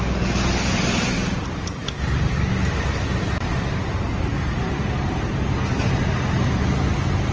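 Steady low rumble of passing motor traffic, with a few light metal clicks a little over one and a half seconds in as the brake pads are handled in a scooter's disc brake caliper.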